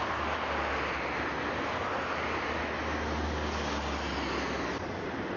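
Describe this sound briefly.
Road traffic on a highway, with cars and vans passing one after another in a series of swells over a loud, steady road noise.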